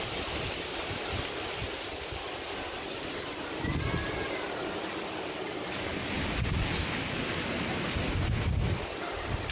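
Outdoor ambience: a steady soft hiss of wind, with brief low rumbles of wind buffeting the phone's microphone about three and a half, six and a half and eight and a half seconds in.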